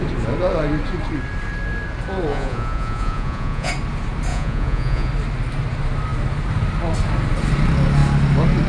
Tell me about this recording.
Traffic Sound, The elderly and children, Binaural recordings